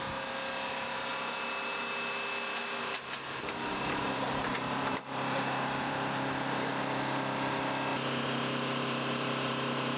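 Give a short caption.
Steady machinery hum and whine of running aircraft or airfield ground-support equipment, with several held tones over a low rumble.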